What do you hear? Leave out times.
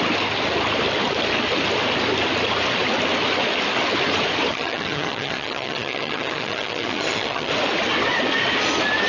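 River water flowing: a steady, unbroken rush of water noise, with an occasional faint knock.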